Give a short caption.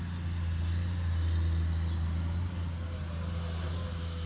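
Komatsu PC210 hydraulic excavator's diesel engine running steadily under working load while the machine digs sand and loads it into a dump truck. A low engine drone, with a faint steady higher tone above it.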